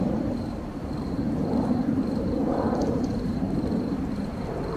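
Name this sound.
jet aircraft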